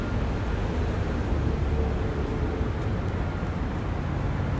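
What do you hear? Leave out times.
Steady low outdoor background rumble.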